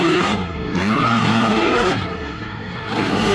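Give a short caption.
Monster truck engine revving hard over and over, its pitch climbing and falling repeatedly.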